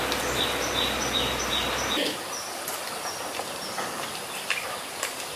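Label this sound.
bird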